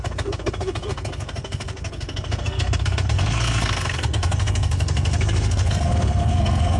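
Subaru BRZ's flat-four engine running with a rapid, regular knocking, which the owner takes for rod knock after a drift. It gets louder about three seconds in and again about six seconds in.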